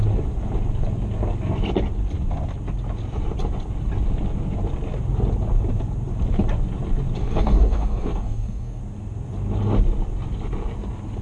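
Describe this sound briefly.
Toyota FJ Cruiser's V6 engine running at low revs, heard from inside the cabin while the truck crawls up a rocky track, with scattered knocks and rattles as it goes over the rocks.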